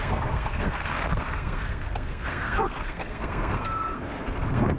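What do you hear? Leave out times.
Wind buffeting the microphone of a downhill mountain bike descending a dirt trail, with tyre noise and the frequent rattles and knocks of the bike over bumps.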